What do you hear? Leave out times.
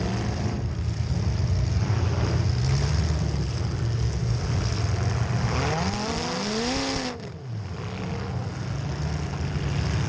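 Full-size demolition derby car's engine running hard and revving up and down, heard close up from the hood.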